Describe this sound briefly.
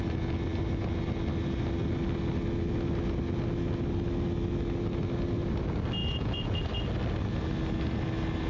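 Motorcycle under way, its engine running with a note that climbs slightly and holds, under a heavy rush of wind.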